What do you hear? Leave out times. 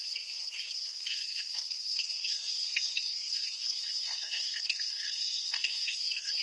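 Night chorus of insects: a steady, high pulsing trill, with many short chirps and clicks from frogs scattered through it.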